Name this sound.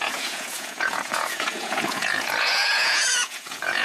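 pig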